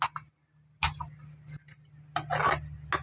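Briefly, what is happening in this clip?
Perforated steel spatula stirring thick masala gravy in a kadhai.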